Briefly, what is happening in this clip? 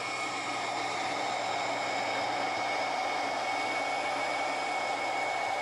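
Oster 14-speed glass-jar blender running steadily as it blends a thick fruit smoothie.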